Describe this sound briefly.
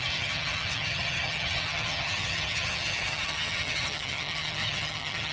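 Pandan Taiwan Bandsaw36 band sawmill running steadily, a low even machine hum with a hiss above it.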